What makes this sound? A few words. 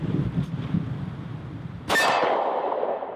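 pistol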